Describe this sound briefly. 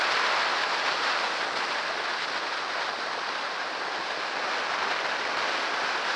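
Steady rush of wind and road noise on a motorcycle-mounted camera's microphone while riding at speed.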